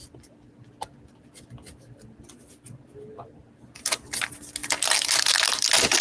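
Foil wrapper of a Topps baseball card pack being torn open and crinkled in the hands. It starts about three and a half seconds in, after a few faint clicks, as a dense, loud crackle.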